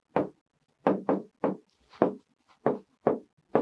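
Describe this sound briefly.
Light writing taps: about a dozen short, irregular knocks, the kind made by chalk or a pen striking a writing surface.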